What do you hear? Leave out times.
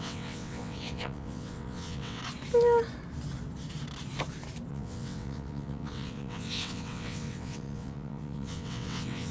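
Pages of a paper album photobook being turned and handled by hand: soft rustling and sliding of paper, with a few light clicks, over a low steady hum.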